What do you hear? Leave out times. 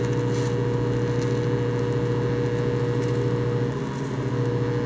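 Miller Econotig transformer TIG welder humming while TIG welding steel in DC negative, the hum swelling and easing as the foot pedal raises and lowers the current.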